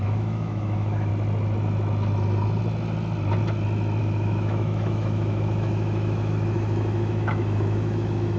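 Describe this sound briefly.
JCB 3DX backhoe loader's diesel engine running steadily with a low, even hum while the backhoe arm digs into a dirt and gravel pile.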